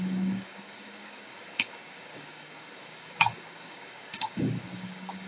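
Computer mouse clicking about five times, single sharp clicks spread a second or so apart. A short low hum comes at the start and another near the end.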